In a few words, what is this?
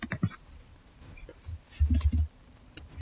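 clicks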